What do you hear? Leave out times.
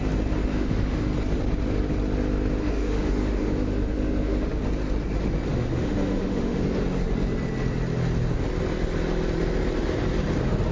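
Motorcycle engine heard from the rider's seat while riding on a wet road, its note rising and falling with the throttle.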